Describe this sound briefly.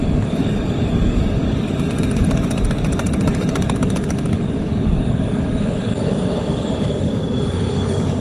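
Coleman propane camp stove burner running with a steady low rush.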